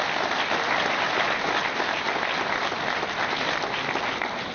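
A large audience clapping, a dense, steady patter of many hands.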